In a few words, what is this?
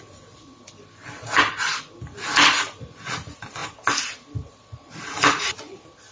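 knife chopping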